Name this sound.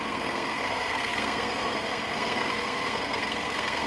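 lawn mower engine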